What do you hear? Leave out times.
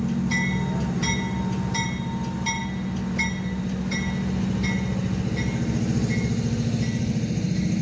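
Diesel-electric freight locomotives hauling a loaded coal train approach and pass close by.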